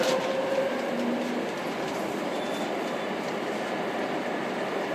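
Madrid Metro Line 3 train running through the tunnel, heard from inside the carriage: a steady rumble of wheels on rail, with a short, faintly rising whine near the start.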